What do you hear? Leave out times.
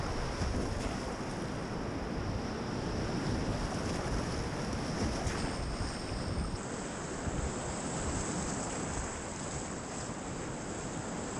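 Loud, steady rush of whitewater rapids heard from a kayak running through them, with paddle strokes splashing in the water.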